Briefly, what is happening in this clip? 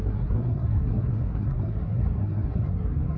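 Road and wind noise from a Rivian R1T electric pickup driving with a boat trailer in tow.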